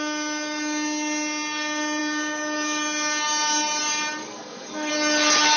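Indian Railways electric locomotive sounding its horn: one long steady blast of about five seconds, a short break, then a second blast. A loud rushing noise joins the second blast as the locomotive passes close by.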